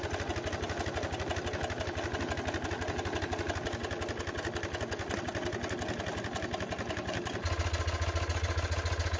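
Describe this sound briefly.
A 3-inch-scale Burrell-style live-steam traction engine running, with a rapid, even beat.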